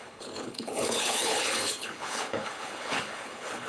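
Kitchen knife blade in a plastic angle guide drawn once across a sharpening stone, a rasping stroke lasting about a second, starting just under a second in. It is followed by a few light clicks and taps as the knife and guide are handled on the stone.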